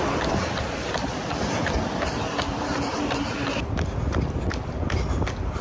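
Running footsteps of a jogger at an easy cool-down pace, about three footfalls a second, over a steady low outdoor noise.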